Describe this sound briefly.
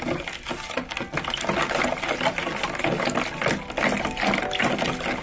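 Wire whisk beating a thin liquid of milk, oil, water and yeast in a bowl: quick sloshing and splashing with a rapid run of clicks from the wires hitting the bowl.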